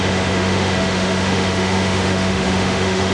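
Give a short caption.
Motorboat engine running steadily at a constant pitch, with no change in speed.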